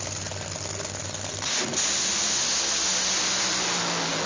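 Two nitro-burning funny cars' supercharged V8 engines idling at the starting line, then going to full throttle about one and a half seconds in with a sudden, very loud blast that lasts about three seconds as the cars launch down the track, easing off near the end.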